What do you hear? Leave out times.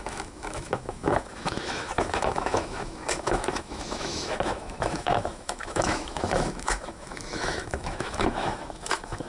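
Cardboard rustling and scraping as a flattened box is pressed and shifted by hand against a motorcycle frame, with scattered light taps and clicks.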